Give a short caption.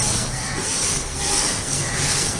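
A whiteboard duster rubbing across a whiteboard in quick back-and-forth wiping strokes as the board is erased.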